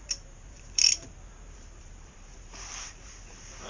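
Ratchet with a 17 mm socket working on an oil drain plug: a single sharp click, then a short, louder rasp about a second in, and a softer scrape near the end.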